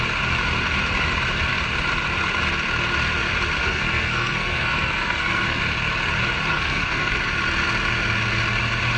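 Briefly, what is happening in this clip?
Snowmobile engine running steadily while riding, with a constant hiss over it.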